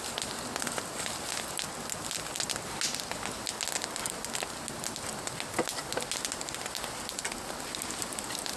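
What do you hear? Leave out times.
Wood campfire crackling, with frequent sharp, irregular pops over a low steady hiss.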